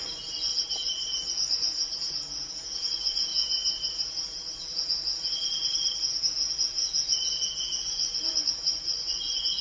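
Forest insects trilling: a continuous, rapidly pulsing high-pitched trill, with a second, lower chirp repeating about every two seconds.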